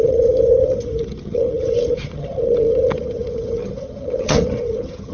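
Puter pelung doves (ringneck doves) cooing in their breeding cages: long, low, drawn-out coos one after another, several birds overlapping. A sharp click sounds about three-quarters of the way through.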